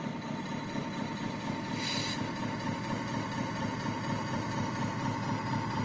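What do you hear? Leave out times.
Sound module of a radio-controlled Scania R730 V8 truck model playing a V8 diesel idle through its speaker: a steady, pulsing engine beat.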